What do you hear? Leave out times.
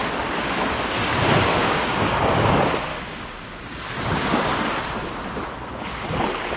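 Ocean surf breaking on a beach.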